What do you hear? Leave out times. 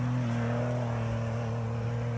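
Jeep Wrangler engine running hard at steady revs under load, climbing a steep dirt slope.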